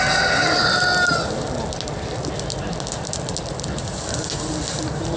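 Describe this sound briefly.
A straw fire singeing a goat carcass, crackling with many sharp pops throughout.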